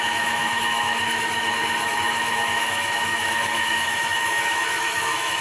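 CNC wood lathe turning a wooden post at 517 rpm, its motor-driven cutting head running with a steady high whine over the noise of the wood being cut.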